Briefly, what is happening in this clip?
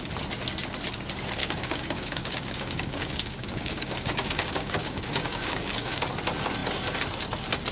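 Fishing boat under way on open sea: a steady low engine drone beneath a dense, even rush of sea wash and spray, with rapid fine clicking and slapping throughout.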